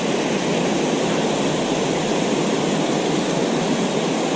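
Steady rushing of water pouring over a small waterfall, which cuts off abruptly just before the end.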